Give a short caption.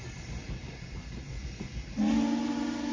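Passenger coaches of a steam train rolling past, a steady rumble of wheels on rails.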